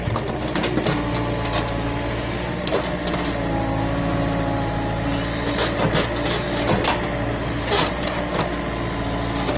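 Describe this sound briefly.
Komatsu PC45 mini excavator's diesel engine running under hydraulic load.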